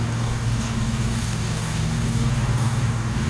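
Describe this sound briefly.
A steady low engine drone that wavers slightly in pitch.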